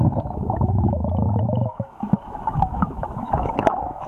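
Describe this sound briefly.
A diver's breathing underwater.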